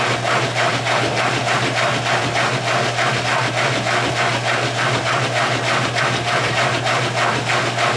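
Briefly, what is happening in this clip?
Miele W3033 front-loading washing machine starting to drain and spin. After a click, a steady low hum and a rasping swish start together.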